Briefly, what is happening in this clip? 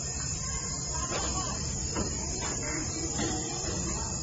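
Steady high-pitched trilling of crickets, with a few faint soft taps.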